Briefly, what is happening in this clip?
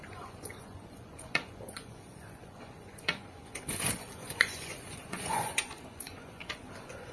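Close-up eating sounds of peeled orange segments being bitten and chewed: irregular sharp wet mouth clicks and smacks.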